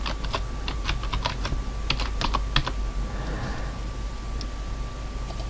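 Typing on a computer keyboard, a quick run of keystrokes entering an email address, stopping about three seconds in. A faint steady hum lies underneath.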